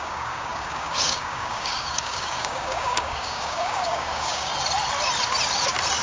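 Axial SCX10 RC crawler's electric motor and geartrain whining faintly and wavering in pitch as the throttle is worked on a steep climb, with scattered sharp clicks.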